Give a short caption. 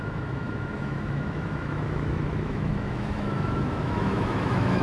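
Road traffic.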